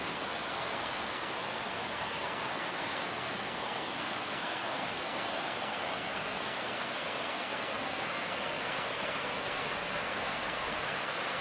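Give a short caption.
Smith River rushing over rocky rapids: a steady, even rush of white water.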